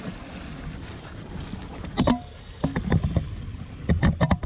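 Wind buffeting the microphone over the wash of the sea against rocks. It is broken by three clusters of sharp knocks and clicks, about two, three and four seconds in.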